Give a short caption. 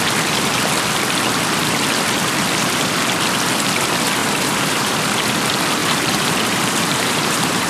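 Steady rain: a dense, even patter of raindrops that does not let up.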